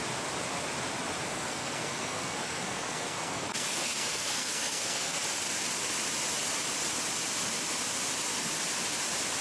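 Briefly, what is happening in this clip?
Steady rush of a mountain stream and waterfall, with the tone shifting abruptly a couple of times.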